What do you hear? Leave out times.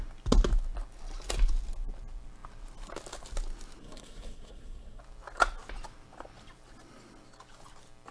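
Clear plastic shrink-wrap being torn and crinkled off a trading-card hobby box, with foil packs and card stock handled, in irregular crackling bursts.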